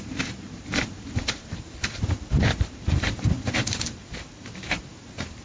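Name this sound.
clicks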